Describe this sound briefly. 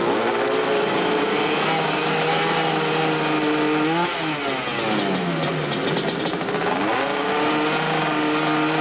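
Hillclimb ATV engine held at high revs at the bottom of the hill, the revs dropping and climbing back several times.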